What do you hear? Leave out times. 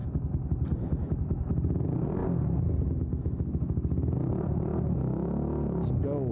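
Motorcycle engine running close by, a loud steady drone.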